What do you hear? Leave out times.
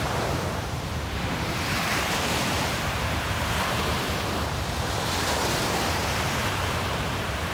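Small sea waves breaking and washing onto a sandy beach.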